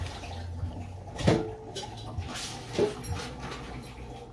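A few knocks and clanks from the roaster pan, each with a short metallic ring, as a whole seasoned turkey is pushed and settled into it. Brief water splashing from hands being rinsed in a tub of liquid, over a low steady hum.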